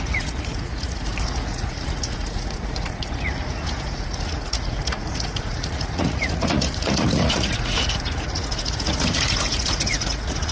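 Bulldog puppy's paws pattering and splashing on a wet plastic pickup bed liner with water and ice left on it, with a cluster of louder thumps and splashes about six to seven seconds in.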